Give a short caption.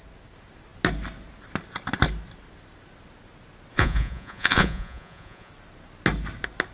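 Aerial firework shells bursting in a series of sharp bangs at irregular intervals, each trailing off in a short echo.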